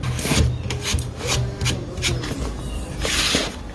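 Handling noise on a phone's microphone: fingers rubbing and tapping on the phone, a scatter of small clicks with a brief rustle near the end.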